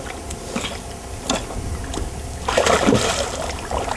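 A hooked trout splashing at the water's surface while being played on a fly rod. There are small splashes early on and a louder splash about three seconds in.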